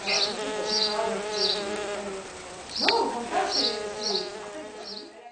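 Mason bee buzzing at its nest tube entrance, the buzz shifting and wavering in pitch about two and a half seconds in. Short high chirps of a bird repeat about twice a second over it. The sound cuts off abruptly near the end.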